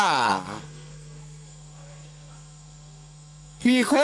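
Steady electrical mains hum under the recording, heard on its own for about three seconds after a man's voice trails off with a falling pitch near the start. The voice comes back just before the end.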